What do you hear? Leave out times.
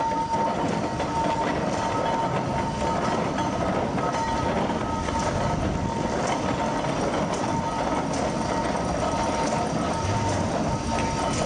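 Steam traction engine running as it drives slowly along the road, a steady mechanical noise with faint regular beats and a steady high tone over it.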